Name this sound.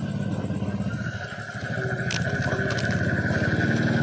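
engine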